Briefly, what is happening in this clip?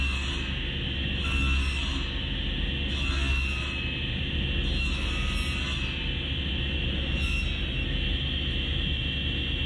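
SawStop table saw running with a steady high whine, its blade cutting into a roll of paint protection film.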